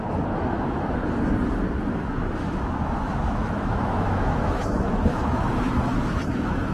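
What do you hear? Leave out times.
Street traffic: steady city-road noise of cars and vans driving past, with a low rumble.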